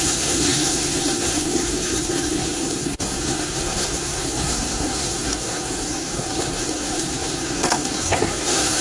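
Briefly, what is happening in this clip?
Chopped peppers and carrots sizzling in hot oil in a nonstick pot while being stirred with a metal spoon.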